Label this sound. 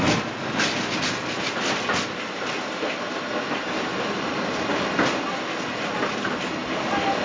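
tram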